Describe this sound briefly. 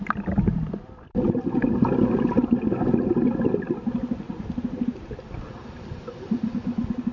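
Underwater sound through a camera housing.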